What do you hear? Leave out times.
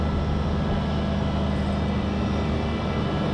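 1997 GMC C7500 digger derrick truck running steadily.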